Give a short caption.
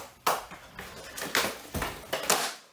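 Skateboard clattering on a hard floor in a small room: the board knocking down, wheels rolling, and sharp knocks at irregular intervals.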